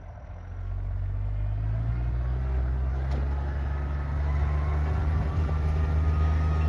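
Compact tractor engine speeding up about half a second in, then running steadily at higher revs while towing a sled, growing louder as it draws near.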